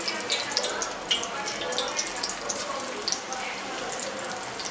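Palak (spinach) bondas, balls of gram-flour batter, deep-frying in hot oil: a steady sizzle full of small crackles and pops as the water in the batter boils off.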